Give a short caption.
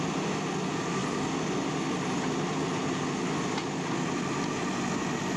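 JCB backhoe loader's diesel engine running steadily at close range while the hydraulic backhoe arm digs.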